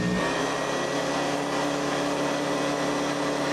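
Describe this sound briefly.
Hoover Convertible upright vacuum running.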